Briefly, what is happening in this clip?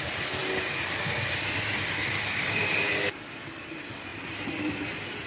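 HO-scale model trains running on the layout's track: a steady hum of small electric motors and wheels rolling on the rails.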